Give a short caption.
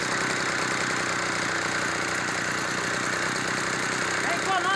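Small Yanmar KT30 two-stroke, air-cooled single-cylinder engine running steadily.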